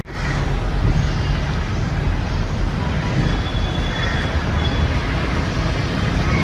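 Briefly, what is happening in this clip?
Steady city street ambience: a low rumble of road traffic.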